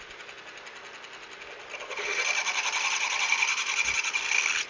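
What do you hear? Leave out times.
Mill-drill spindle running while a twist drill bores into a steel block, opening up a bolt hole one drill size larger.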